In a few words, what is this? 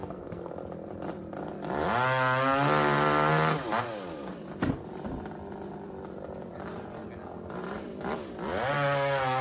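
chainsaw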